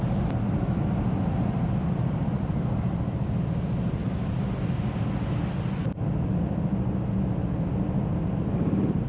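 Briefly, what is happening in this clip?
Onboard rental go-kart engine running steadily while the kart is driven round the track, its pitch rising and falling a little with the throttle.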